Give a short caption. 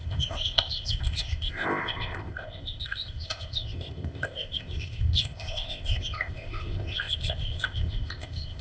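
Chickens: a continuous chorus of short, high peeping calls with clucking mixed in, and a few sharp knocks.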